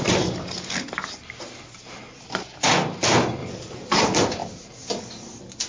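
Knocks and scraping as a flexible corrugated plastic sleeve is slid along a metal shade roller tube on a workbench, several separate knocks with the loudest about three and four seconds in.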